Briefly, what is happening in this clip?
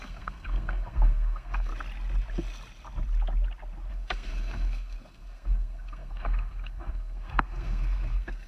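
Water rushing and splashing along a kayak's hull, heard right at the low-mounted camera, with many small splashes and droplets ticking on the housing over a steady low rumble.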